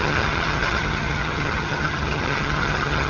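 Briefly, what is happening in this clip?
Distant steady drone of a personal watercraft engine held at constant power, pumping water up the hose to a hovering flyboard, mixed with the hiss of the flyboard's water jets and a low rumble of wind and water.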